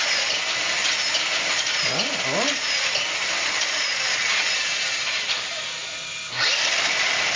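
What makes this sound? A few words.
RC car motor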